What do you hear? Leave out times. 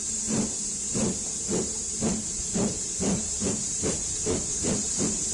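Steam train heard from a carriage window.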